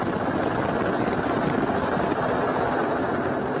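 Helicopter running steadily in flight, its engine and rotor noise a dense, even sound.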